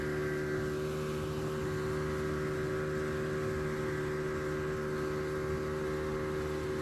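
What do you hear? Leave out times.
Speedboat engine running steadily under way.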